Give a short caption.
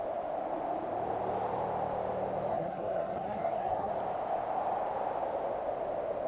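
An eerie droning soundtrack loop: a wavering, wind-like tone that swells and dips slowly.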